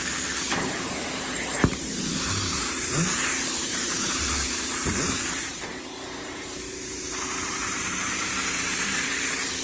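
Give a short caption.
Upholstery extraction tool drawn over sofa fabric in repeated strokes: a steady hiss of suction and spray through the hose and wand over a steady machine hum. The hiss dips briefly several times between strokes, and there are two sharp clicks.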